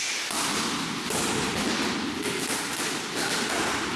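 Punches and kicks landing on Thai pads in Muay Thai pad training: a quick series of sharp smacks, about eight of them, roughly two a second, starting about half a second in.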